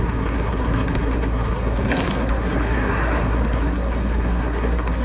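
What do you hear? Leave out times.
Car travelling at motorway speed.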